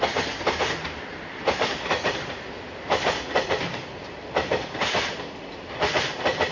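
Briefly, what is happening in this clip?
Container wagons of a freight train rolling past behind a DF200 diesel-electric locomotive.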